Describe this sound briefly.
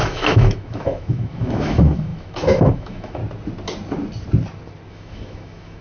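Heavy fabric being folded, rustled and slid across a table and up to a sewing machine, with a few knocks from handling the machine.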